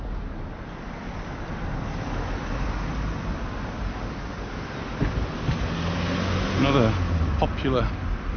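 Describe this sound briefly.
Street traffic beside the pavement.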